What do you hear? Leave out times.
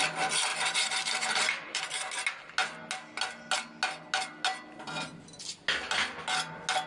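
A flat steel bar scraped along the edge of a torch-cut steel plate, stripping off the cutting slag with a dense, rapid rasping and clicking.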